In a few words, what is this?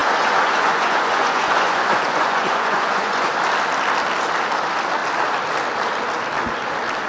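applause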